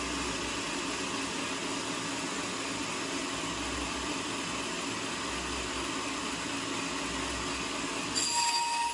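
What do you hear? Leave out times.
Vertical band sawmill running as its carriage feeds a teak log through the blade.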